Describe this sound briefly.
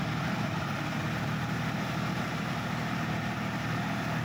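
Sonalika tractor's diesel engine running steadily, heard from the driver's seat as the tractor works through a flooded, muddy paddy field.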